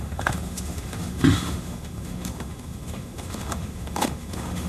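Scattered light clicks and knocks from a Cadweld exothermic-welding mold and its handle clamp being shifted and seated on a ground rod, the loudest about one and a half seconds in, over a steady low hum.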